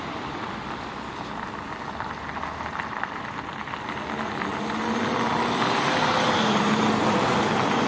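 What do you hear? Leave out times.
Mercedes-Benz Sprinter fire and rescue van pulling out and driving past.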